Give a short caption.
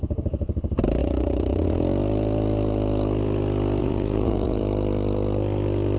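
Yamaha Grizzly ATV engine running at low, choppy revs.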